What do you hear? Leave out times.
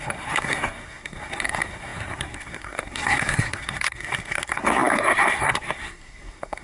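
River water running and splashing around a wading fly fisherman, with irregular bursts of rustling and a few sharp knocks as his hands and sleeves handle the landing net, fly rod and line close to the microphone.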